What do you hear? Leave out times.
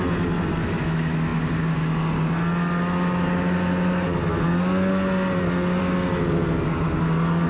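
Snowmobile engine running steadily under way, its pitch rising and falling as the throttle is opened and eased off several times.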